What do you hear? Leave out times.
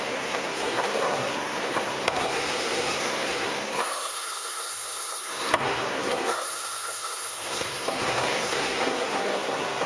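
Shizuoka B-15V CNC vertical machining center running under power, a steady whir and hiss with a steady whine in it from the spindle drive.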